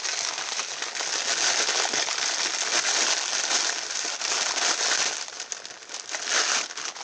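Thin plastic packaging of a pack of scouring pads crinkling as it is torn open by hand and a pad is pulled out: a dense, crackly rustle that eases briefly about five and a half seconds in.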